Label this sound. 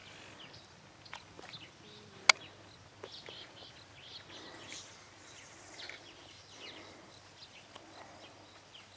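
outdoor ambience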